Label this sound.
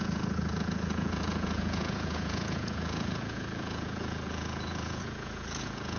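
vehicle engine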